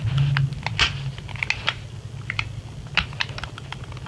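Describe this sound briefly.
Irregular sharp clicks and light knocks from an Elite Force 1911 Tac airsoft pistol being handled, its safety lever being worked while it sticks and won't go back.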